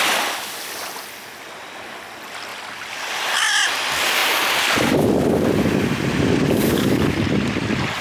Soundscapes > Nature
📍 Swinoujscie Beach, Poland 🔊 Hooded Crow Foraging & Baltic Sea Waves (noisy)
🎙️ Details: A unique recording of a solitary hooded crow foraging on the Baltic shoreline captured in Swinoujscie, Poland. The natural beach ambience blends beautifully with subtle bird sounds as the crow searches for food among the sand and shells, before suddenly taking flight over the ocean waves, leaving only the peaceful sounds of the seaside.
baltic, bird, crow, foraging, hooded, sea, seaside, waves, wind